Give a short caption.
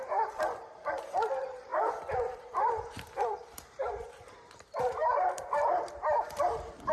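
Bear hounds barking treed.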